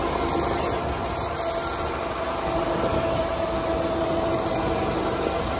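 Modified riding lawn mower's engine running steadily at cruising speed, holding an even pitch, with wind and road rumble from travelling down a paved road.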